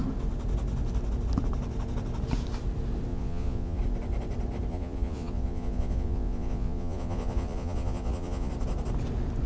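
Faber-Castell Polychromos coloured pencil shading on paper: continuous scratching of many short, repeated strokes.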